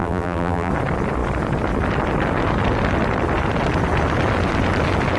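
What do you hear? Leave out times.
1992 Kawasaki Zephyr 550's air-cooled inline-four engine running as the motorcycle rides and picks up speed, mixed with wind rushing over the microphone.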